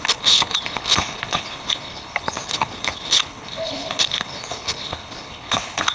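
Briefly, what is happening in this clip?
Scattered sharp clicks and knocks at irregular intervals over a faint hiss.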